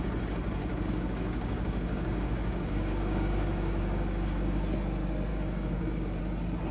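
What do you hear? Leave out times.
John Deere 410E backhoe loader's diesel engine idling steadily.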